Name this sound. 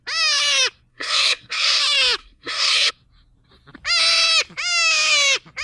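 animal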